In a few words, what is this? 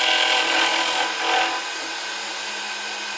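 power tool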